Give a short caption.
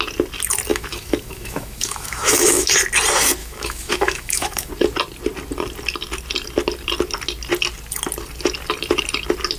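Close-miked eating: steady wet chewing and squishing of seafood-boil food soaked in butter sauce.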